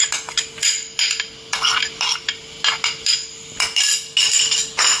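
Quick, irregular clinks and taps of a bowl and utensil knocking against a stainless steel pot, about three a second, as chopped lemongrass is emptied into it.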